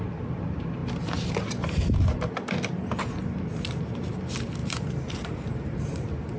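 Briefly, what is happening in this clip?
Hands handling a plastic mini fan and its USB cable: scattered light clicks and taps over a steady low hum.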